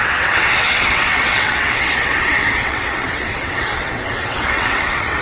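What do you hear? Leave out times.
Jet engines of an Airbus A321neo running at taxi power: a steady whine over a rushing noise that swells and eases slightly.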